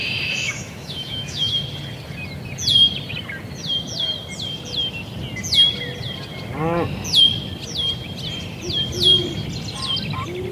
Nebraska, USA - Countryside in Nebraska, at the end of the day...
Birds singing, cows and bulls in a field in background. Recorded around a pound in the countryside of Nebraska (USA), at the end of the day. Sound recorded by a MS setup Schoeps CCM41+CCM8 Sound Devices 788T recorder with CL8 MS is encoded in STEREO Left-Right recorded in may 2013 in Nebraska, USA.